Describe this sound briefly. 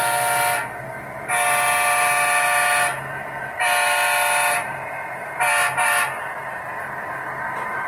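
Horn of a sound-equipped model Canadian Pacific diesel locomotive blowing a multi-note chime.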